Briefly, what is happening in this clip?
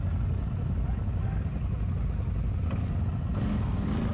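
CFMoto X8 ATV's V-twin engine running at low revs.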